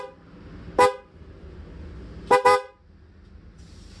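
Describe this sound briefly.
Hella Midnight Black twin-tone snail horns sounding in short honks: single toots.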